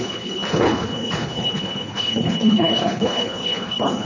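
Low, indistinct murmur of visitors in a stone chapel, with a few faint knocks, and a thin steady high whine running through it.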